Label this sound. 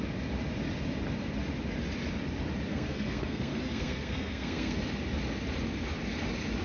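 freight train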